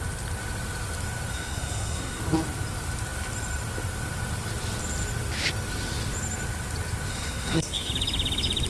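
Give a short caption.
Outdoor ambience: a steady low rumble.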